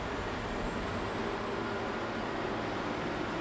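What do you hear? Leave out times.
John Deere 9510R tractor's 13.5-litre six-cylinder diesel engine running hard under load as the tractor pushes and packs corn silage with a dozer blade.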